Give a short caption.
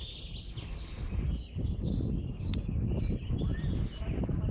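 Small birds chirping and singing repeatedly in the forest, in short high calls and trills, over a low, uneven rumble.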